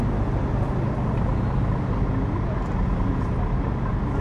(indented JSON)
{
  "title": "berlin: friedelstraße - the city, the country & me: sewer works",
  "date": "2013-12-05 14:50:00",
  "description": "vibrating tamper, excavator loads a truck\nthe city, the country & me: december 5, 2013",
  "latitude": "52.49",
  "longitude": "13.43",
  "altitude": "46",
  "timezone": "Europe/Berlin"
}